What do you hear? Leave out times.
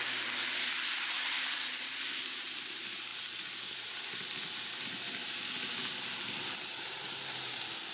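N-gauge model of a JR 485 series 3000 train running on canted model track.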